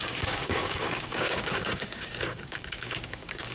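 Crinkling and rustling of packaging being handled, with scattered small clicks and taps.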